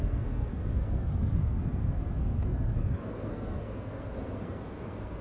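Shallow river water running, under a low rumble that drops away abruptly a little past halfway. Two short high-pitched bird chirps, the second just before the rumble drops.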